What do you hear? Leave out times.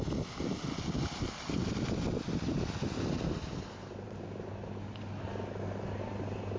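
Wind buffeting the microphone in uneven gusts.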